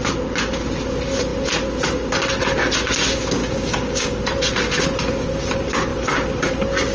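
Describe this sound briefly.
A tarot deck being shuffled by hand: an irregular, continuous run of soft card snaps and slaps.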